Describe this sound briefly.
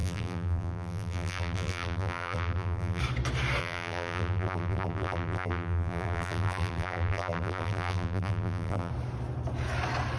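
Notched plastic glue spreader scraping and rubbing across thin white oak strips, spreading wood glue in two runs of short strokes with a brief pause between them. A steady low hum runs underneath.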